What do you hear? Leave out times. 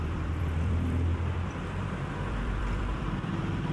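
Busy city street traffic heard from close among the vehicles: the engines of jeepneys, motorcycles and cars running steadily alongside.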